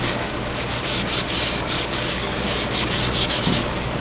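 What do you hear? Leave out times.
Folded paper napkin scrubbed back and forth over graphite dust on drawing paper, blending it in.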